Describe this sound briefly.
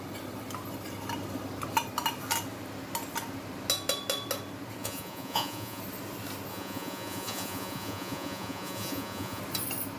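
A steel ladle stirring and scraping tomato-and-pea masala in an open pressure cooker, clinking against the pot.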